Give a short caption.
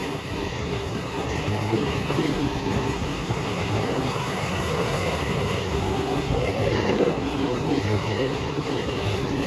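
Freight train container wagons rolling past at speed, with a steady rumble of wheels on rail.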